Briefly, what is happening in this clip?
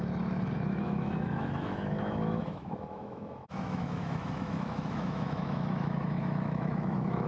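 Motorcycle engine running under throttle with wind rush, its pitch climbing and dropping as it revs through gear changes.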